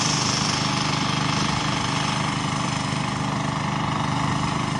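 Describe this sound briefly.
Turtle tiller, a rice-paddy hand tractor, with its 12 hp Yamma diesel engine running steadily as it works through deep mud. The engine grows gradually louder as the machine draws nearer.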